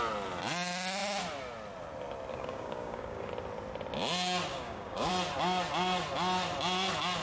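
HPI Baja 5T RC truck's two-stroke petrol engine, cutting in suddenly and revving up hard once, dropping back to a lower running speed, then revving again. From about four and a half seconds in, the throttle is blipped on and off in short bursts, about two to three a second.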